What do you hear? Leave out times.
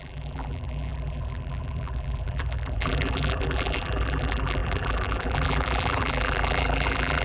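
Compact excavator's diesel engine running steadily, with the pile-driver attachment on its arm driving a wood piling.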